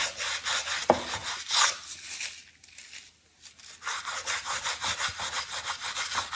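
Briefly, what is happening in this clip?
Tissue paper rubbed quickly back and forth over oil pastel on a small canvas board to blend the colour: a faint, fast, scratchy rubbing.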